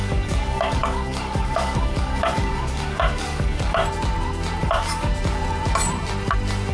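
Chef's knife dicing zucchini on a wooden cutting board: single unhurried chops, each a sharp knock of the blade on the board, about one every three-quarters of a second.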